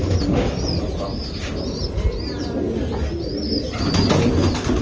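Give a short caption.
Domestic pigeons cooing continuously, many birds overlapping.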